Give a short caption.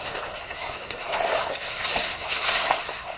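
African elephants splashing in a waterhole: steady sloshing and trickling of water.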